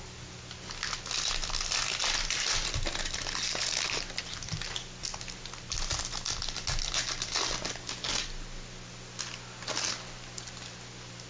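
A trading-card pack wrapper being torn open and crinkled by hand, in clusters of sharp crackling that come and go for most of the stretch.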